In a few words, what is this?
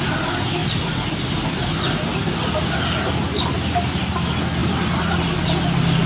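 birds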